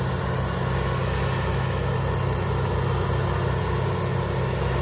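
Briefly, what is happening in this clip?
CAT 938G wheel loader's diesel engine running steadily under load while its front-mounted two-stage snow blower cuts into a deep snow bank, with a constant rushing noise over the engine's drone.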